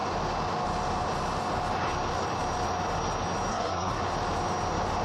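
Ship's engine-room machinery running: loud, steady noise with a constant mid-pitched whine and a thin, high whistle above it.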